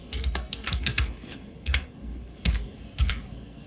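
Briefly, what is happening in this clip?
Typing on a computer keyboard: quick, uneven runs of keystrokes with short pauses between them.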